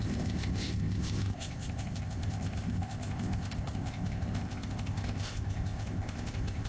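Pakistan Railways diesel-electric locomotive's engine idling steadily with a deep rumble. A steady whine runs on top from about one and a half seconds in and stops near the end.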